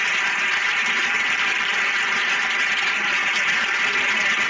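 Crowd of spectators applauding steadily in a large hall, ringing with the hall's echo.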